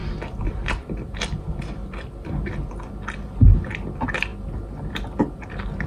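A person chewing a mouthful of cheese and tomato pizza: faint, irregular soft clicks and smacks of the mouth working, with one low thump about halfway.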